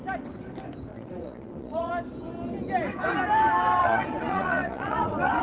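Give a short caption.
Several people shouting during a rugby scrum.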